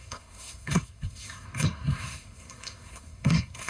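Small kraft-paper envelopes being handled and shuffled through by hand: a string of short papery taps and slides, the loudest about three and a half seconds in.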